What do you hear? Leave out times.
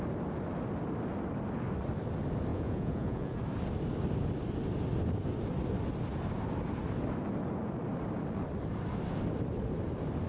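Wind rushing over the microphone of a camera on a paraglider in flight: a loud, steady buffeting rumble that swells a little now and then.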